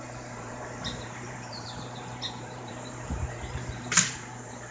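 Small birds chirping in short calls every second or so over a steady low hum. A few low thumps come past the middle, and a short, sharp noise about four seconds in is the loudest sound.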